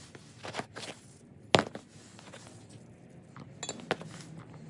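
Metal mounting brackets clinking and knocking as they are handled and set down on cardboard, a string of short knocks with the loudest about two seconds in, over a faint low hum.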